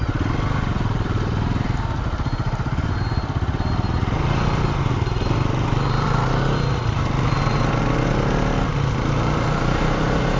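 Motorcycle engine running under way as the bike is ridden, with the engine note rising as it picks up speed partway through. There is a rush of wind or road noise on the on-board camera microphone.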